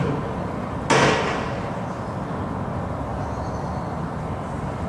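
Two sharp knocks about a second apart, the second much louder and echoing briefly.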